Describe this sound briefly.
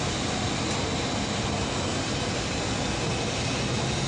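Steady low rumble of outdoor background noise, with faint, thin high-pitched tones held above it. No distinct events.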